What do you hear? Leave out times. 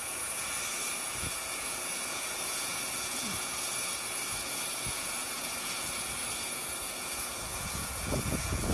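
Small gas-turbine engine and main rotor of a radio-controlled scale Airbus EC135 jet helicopter running: a steady high whine with several tones.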